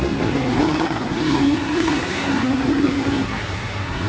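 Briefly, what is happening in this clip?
Off-road trial buggy engines running, one revving up and down in several rising and falling bursts.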